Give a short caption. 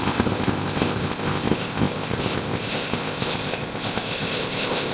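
Low-noise garden firework fountain burning: a steady hissing spray of sparks with faint crackles.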